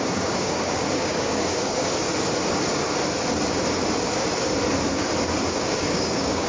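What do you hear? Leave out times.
MTR Island Line M-Train electric multiple unit running at speed through a tunnel, heard from inside the carriage: a loud, steady rush of wheel, rail and tunnel noise.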